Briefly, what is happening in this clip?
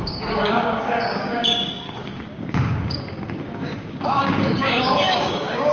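Basketball game on a hardwood gym court: the ball bouncing and players and onlookers calling out.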